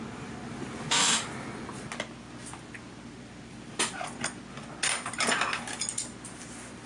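Tableware being set on a table: a short scrape about half a second in, then a scatter of small clicks and clinks of dishes and chopsticks.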